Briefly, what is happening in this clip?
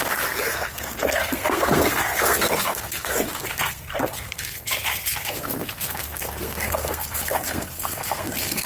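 Shallow creek water splashing and sloshing as a dog wades through it, a dense run of irregular splashes.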